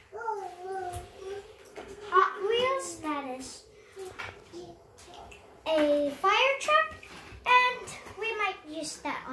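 A child's voice talking and babbling in short stretches, with pauses between, unclear enough that no words were made out.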